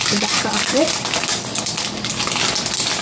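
Foil trading-card pack wrappers crinkling as a pack is torn open and the cards are handled, in a steady run of quick, light crackles.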